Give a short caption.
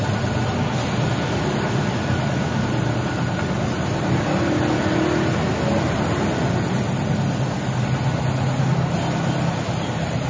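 Compressed-air spray gun hissing steadily as it sprays black paint onto a motorcycle muffler, over a steady low motor hum.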